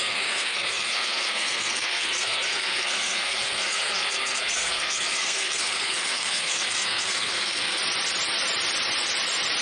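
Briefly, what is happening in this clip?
Steady hiss of heated metal balls in melting ice, the meltwater boiling and steaming against the hot metal.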